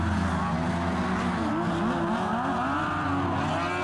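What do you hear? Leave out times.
Several speedway sidecar outfits' engines racing around a dirt oval, revving up and down together as they run through the corners.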